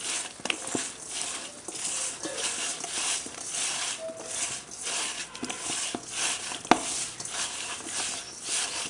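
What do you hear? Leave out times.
Raw banana slices being tossed by hand with spice powder in a stainless steel bowl.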